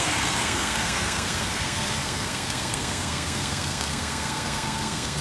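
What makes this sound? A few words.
rain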